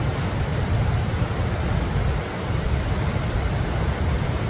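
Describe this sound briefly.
Steady rushing noise with a heavy, fluttering low rumble: wind blowing across the microphone.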